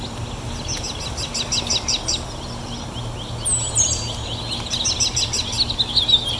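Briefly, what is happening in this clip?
Small birds singing, repeated rapid trills and chirps coming and going over a low steady background rumble.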